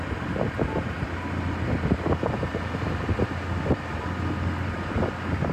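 A vehicle driving on the road, heard from inside the cab: a steady low drone of engine and road noise with frequent short rattles and knocks.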